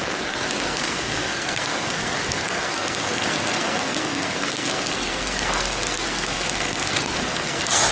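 Heavy snowfall: a steady soft hiss with scattered light ticks of falling snow. A few louder knocks come near the end.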